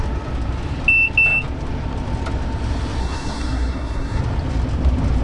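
Diesel locomotive running, heard from inside the cab as it rolls slowly forward: a steady low engine rumble. Two short high beeps sound in quick succession about a second in.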